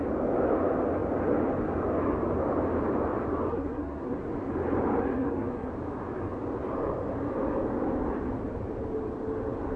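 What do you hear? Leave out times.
Airbus A330 Voyager's twin Rolls-Royce Trent turbofans running steadily as the jet flies a low approach.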